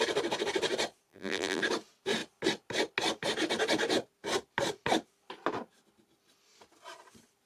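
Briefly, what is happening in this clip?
A flat metal file rasping across the wooden saw handle in quick back-and-forth strokes, in runs broken by short pauses.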